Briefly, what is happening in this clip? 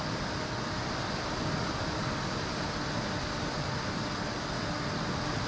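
Onboard audio from an electric FPV model airplane in flight: steady wind rush with the even hum of its motor and propeller.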